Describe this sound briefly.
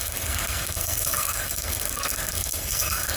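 Miso-marinated fish sizzling and crackling on a wire grill over charcoal in a shichirin.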